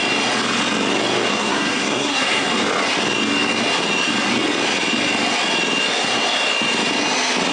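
Electric hand mixer running steadily with a constant motor whine, its beaters whipping mashed potatoes and milk in a stainless steel bowl.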